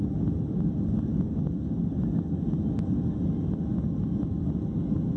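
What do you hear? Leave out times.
Cabin noise of a SpiceJet Boeing 737 rolling along the ground, heard from a window seat: a steady low rumble of the jet engines and airflow that holds an even level throughout.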